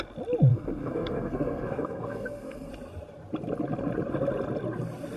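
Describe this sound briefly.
A scuba diver breathing underwater through a regulator.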